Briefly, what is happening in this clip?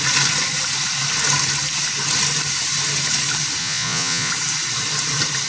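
Hot masala sizzling and bubbling in a large aluminium cooking pot while soaked chickpeas are poured in from a steel colander, a steady, watery rushing sound.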